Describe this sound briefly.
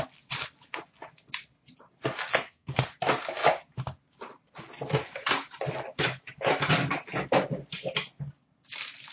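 A 2013-14 Upper Deck SP Authentic hockey card hobby box being opened and its packs handled and torn open: a string of short, irregular ripping, crinkling and rustling noises.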